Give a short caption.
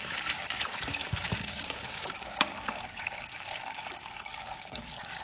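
Water falling in several thin streams from a plastic container into a shallow tray of soil and gravel, splashing and trickling steadily, as simulated heavy rain flooding a model landscape.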